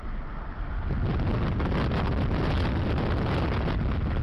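Wind rushing and buffeting on the microphone, with road noise from a car moving at speed. It gets much louder about a second in and stays loud.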